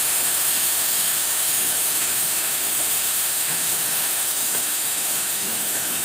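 Chopped tomato, onion and green chilli sizzling in hot oil in an aluminium kadhai as they are stirred with a steel ladle: a loud, steady hiss.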